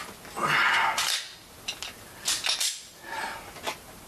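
Gunshots on a pistol range: a single sharp crack about a second in, then a quick pair of cracks just under three seconds in.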